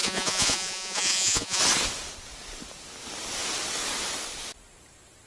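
Wind buffeting the microphone in gusts out on the open ice, a rushing noise that swells and fades several times, then drops abruptly to a quiet hiss about four and a half seconds in.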